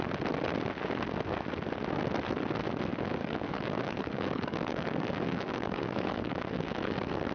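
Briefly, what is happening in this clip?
Wind buffeting the microphone of a Yamaha XJ 900 Diversion motorcycle riding along at road speed, a loud rushing that covers the bike's running.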